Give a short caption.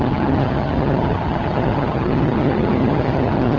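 Road traffic heard from a bicycle riding along a busy main road. Cars and trucks pass with a low engine hum that swells and fades, over a steady rush of road and wind noise.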